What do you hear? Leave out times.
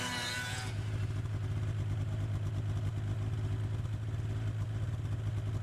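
Ski-Doo MXZ 800 two-stroke snowmobiles running: a steady low engine drone throughout.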